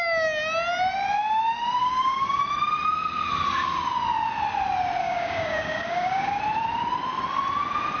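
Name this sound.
ambulance siren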